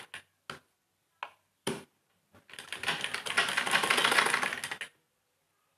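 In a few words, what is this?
sewing machine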